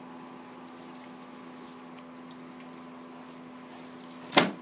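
A steady mechanical hum, with one short, loud sound about four and a half seconds in that falls in pitch.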